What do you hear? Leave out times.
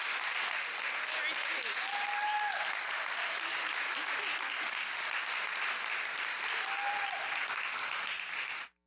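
Congregation applauding steadily after a handbell piece.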